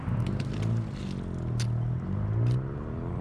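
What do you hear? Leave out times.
Car traffic passing close by, with engine pitch rising and falling.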